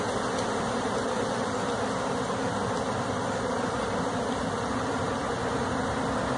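Steady buzzing hum of a large cloud of honeybees in the air around a colony that has been broken open and disturbed.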